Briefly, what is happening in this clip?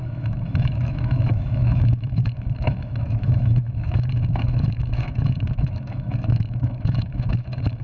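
Ride noise from a mountain bike on a rough dirt trail, picked up by a handlebar-mounted camera: a steady low rumble of wind and rolling, with frequent small knocks and rattles from bumps.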